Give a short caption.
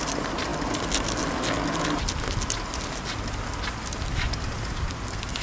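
Light, irregular clicks and rattles from a bicycle's wicker basket and wire cage jolting along while riding, over a steady low rumble of the ride.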